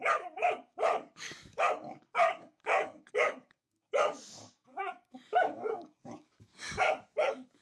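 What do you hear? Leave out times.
Dog barking repeatedly at a spring door stop, which the owner thinks it sees as a threat.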